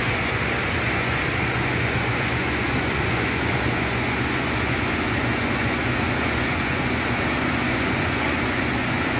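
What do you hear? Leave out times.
A heavy stream of rainwater pouring down and splashing onto wet concrete, a steady gushing that keeps the same level throughout.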